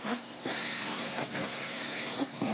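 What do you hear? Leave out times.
Vacuum cleaner running, its hose nozzle drawn through a cat's fur: a steady hiss of rushing air that dips briefly many times.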